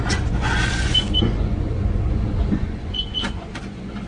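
Metal slotted spatula scraping under cookies on a paper-lined baking tray and clicking against the wire cooling rack: a sharp click at the start, a short scrape about half a second in, then a few lighter clicks.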